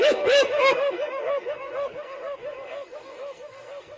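One voice in a long run of quick, even pulses, about six or seven a second, growing gradually fainter: a drawn-out laugh or sob.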